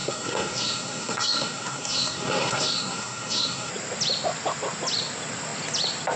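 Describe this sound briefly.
Dry branches knocking against each other as firewood is handled, in sharp irregular knocks, with a chicken clucking.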